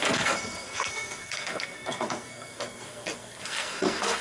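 Scattered light clicks and knocks, then a heavier thump about four seconds in: a door and footsteps as someone walks into a small room.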